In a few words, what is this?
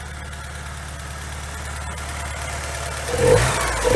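car engine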